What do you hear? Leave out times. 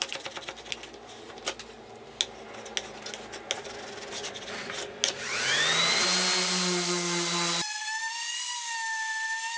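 A steel wood chisel pries and scrapes wooden strips free from their hot-glue hold, giving irregular scrapes and sharp cracks.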